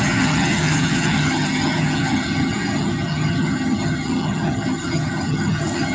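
Volcanic lahar from Semeru rushing down the river channel: a loud, steady low rumble of a fast flood of sand, mud and boulders.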